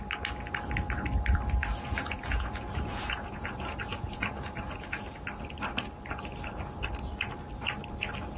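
Chihuahua licking and smacking up yogurt from a bowl: faint, quick, irregular wet clicks of tongue and mouth.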